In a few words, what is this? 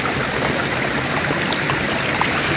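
stream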